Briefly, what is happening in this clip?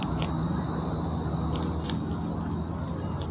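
Night chorus of crickets and other insects, a steady high trilling.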